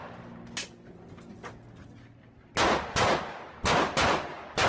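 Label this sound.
pistol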